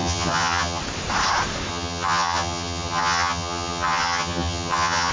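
Steel-pin slicker brush drawn through a cat's fur in soft, even strokes, about one a second.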